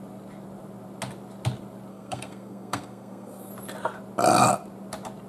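Scattered clicks of a computer keyboard and mouse at irregular intervals, over the steady low hum of a running ceiling fan. About four seconds in comes one short, louder burst of noise, followed by a few more light clicks.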